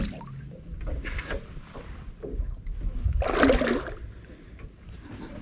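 A hooked fish splashing at the surface beside a small boat: a few scattered splashes, the loudest about two-thirds of the way through, over a low rumble.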